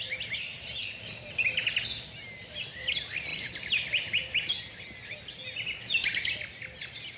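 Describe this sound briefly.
Several songbirds singing and calling at once in woodland, a dense chorus of overlapping chirps and rapid trills.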